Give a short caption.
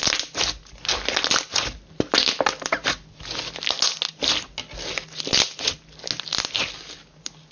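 Hands squishing, stretching and kneading clear slime mixed with makeup and glitter, giving sticky crackling and popping in irregular bursts.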